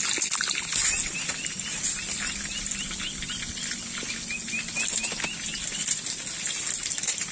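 Outdoor grassland ambience: a quick run of short rising chirps, about five a second, starts about half a second in and lasts some two seconds, over a steady high-pitched drone. A few light clicks come near the start.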